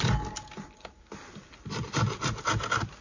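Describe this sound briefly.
Flat metal hive tool scraping propolis off the wooden top bar of a Layens hive frame, in several short bursts of strokes with pauses between.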